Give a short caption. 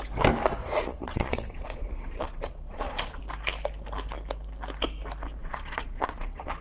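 Close-miked eating of steamed dumplings: a continuous run of biting, wet chewing and mouth smacks, with many small irregular clicks.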